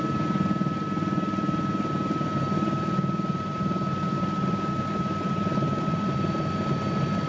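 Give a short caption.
Helicopter engine and rotor noise heard inside the cabin on the approach to landing.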